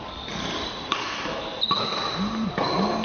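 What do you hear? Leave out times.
Badminton rally: sharp cracks of rackets hitting the shuttlecock.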